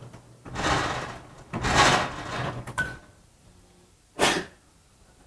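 Three bursts of rustling and rubbing, clothing brushing a clip-on microphone as the wearer moves, with a short faint tone about two and a half seconds in.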